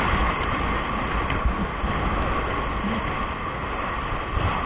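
Whitewater rapids rushing steadily around a paddle raft, with a few short low thumps.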